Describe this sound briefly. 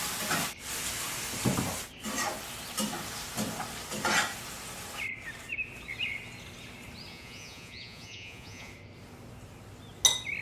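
Food sizzling in hot oil in a pan while a spoon stirs it, scraping and knocking against the pan.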